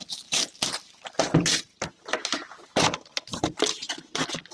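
Plastic shrink wrap crinkling and crackling as it is pulled off a trading card box, in many sharp, irregular crackles.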